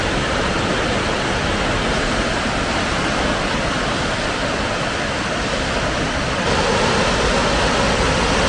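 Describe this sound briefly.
Steady outdoor rushing noise of wind and distant surf breaking on the rocks below, its tone shifting abruptly several times.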